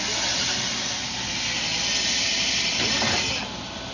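Volvo EW145B wheeled excavator's diesel engine running under load as the machine dumps soil and swings its arm, with a loud hiss that cuts off suddenly about three and a half seconds in, just after a brief knock.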